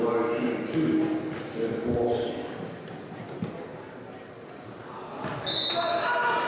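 Indistinct voices of players and crowd echoing in a gym, with a basketball bouncing on the hardwood floor.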